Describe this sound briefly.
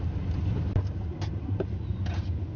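Street traffic: a steady low engine rumble with vehicles passing, and scattered light clicks and clinks.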